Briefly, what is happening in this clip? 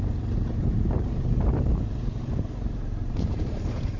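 Motorcycle engine running steadily while the bike is ridden along, with wind rumbling on the microphone.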